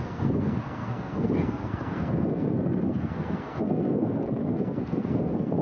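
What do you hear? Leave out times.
Traffic on a city street, vehicles running past, with wind on the microphone.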